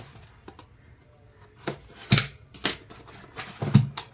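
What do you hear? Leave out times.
Cardboard box being handled and opened by hand: irregular taps, knocks and scrapes as the inner carton slides out, with the metal fountain tins inside knocking about.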